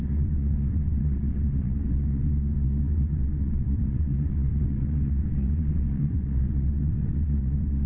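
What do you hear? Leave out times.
Steady, loud low rumble inside the cabin of a jet airliner taxiing on the ground, from the engines at low power and the rolling airframe, heard from a window seat over the wing. It holds an even level with no build-up of takeoff thrust.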